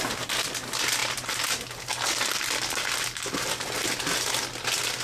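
Plastic soft-bait packs crinkling and rustling as a handful of bagged stick baits is rummaged through and pulled from a box, with irregular crackles throughout.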